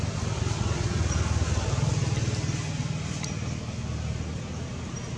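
Steady low engine hum of a motor vehicle running, holding a constant pitch.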